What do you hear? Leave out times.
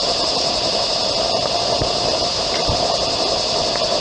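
Steady outdoor background hum and hiss, with a high constant trill typical of insects and a few faint low taps.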